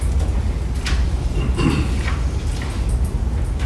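Paper rustling and a few small knocks as a signed document is handled and passed along a meeting table, over a steady low room hum.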